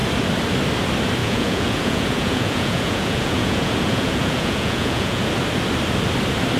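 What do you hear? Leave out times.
Water pouring over a stepped rock waterfall into a shallow creek: a steady, unchanging rush.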